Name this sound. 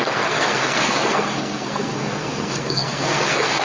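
ocean waves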